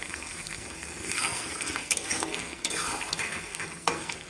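A spatula stirring and scraping chicken and potato pieces in thick masala in a metal kadai, with sharp clinks of the spatula striking the pan three times. A faint sizzle of the frying masala runs underneath.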